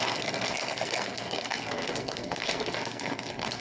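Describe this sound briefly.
Thin plastic piping bag of candy-kit cream crinkling and crackling as it is handled and squeezed, with many small crackles throughout.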